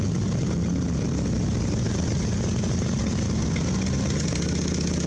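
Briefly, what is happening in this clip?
A procession of motorcycles and a custom trike rolling slowly past at low revs, their engines running in a loud, steady, overlapping mix with the pitch shifting gently as bikes go by.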